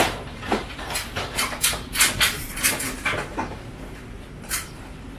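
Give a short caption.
Irregular plastic clicks and knocks from hands working in the open wiring compartment of a wall-mounted split air-conditioner indoor unit, handling its wires and terminal cover.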